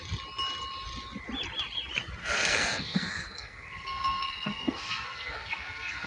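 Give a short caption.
Water buffalo drinking at a trough.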